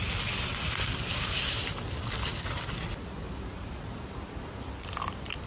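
Powder poured from a paper sachet into a steel pot, with the sachet crinkling and the powder hissing in for about three seconds, then a fainter trickle with a couple of light clicks.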